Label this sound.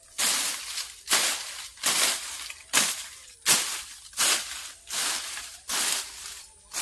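machete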